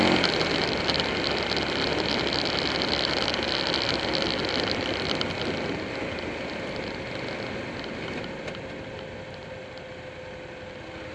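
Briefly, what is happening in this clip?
Motorcycle engine and wind noise heard from on board while riding.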